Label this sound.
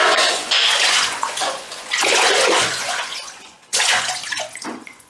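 water splashing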